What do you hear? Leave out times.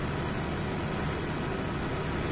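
Steady engine and rotor noise heard from inside a helicopter cabin, a constant drone with a thin whine on top.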